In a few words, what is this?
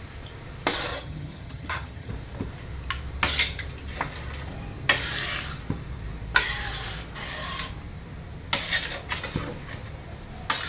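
stirring wok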